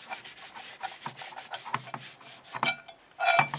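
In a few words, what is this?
paper towel wiping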